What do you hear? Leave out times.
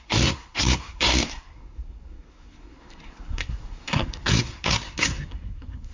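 Ryobi cordless impact wrench hammering in short bursts: about six in quick succession.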